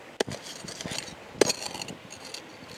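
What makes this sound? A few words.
stones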